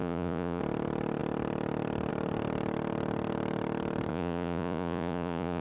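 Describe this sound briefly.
2021 Husqvarna 701 Supermoto's single-cylinder engine with an aftermarket Wings exhaust, running steadily under way on the road.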